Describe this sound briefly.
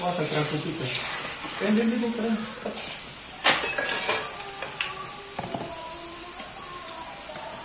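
Peyek frying in a wok of hot oil, sizzling with a steady high hiss, while a metal spatula stirs and scrapes against the wok.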